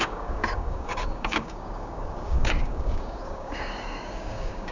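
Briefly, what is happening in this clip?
Metal rod and hook clattering, knocking and scraping against the brick rim of a tandoor as a whole lamb carcass is hauled up out of the pit. There are a dozen or so sharp clicks and knocks over a low rumble.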